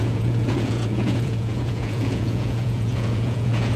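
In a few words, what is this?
diesel locomotive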